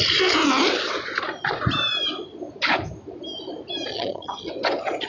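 A small bird chirping short, high, repeated notes in two brief bouts, about two and four seconds in. A burst of rustling noise fills the first second, and a few faint knocks are scattered through the rest.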